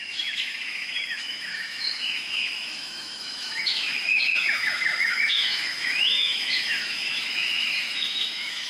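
Birds chirping and calling, many short overlapping calls, over a steady thin high whine and faint background noise.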